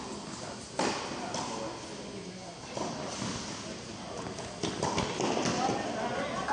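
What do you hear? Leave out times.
Tennis balls struck by rackets and bouncing on an indoor hard court, a string of sharp hits ringing in the large hall.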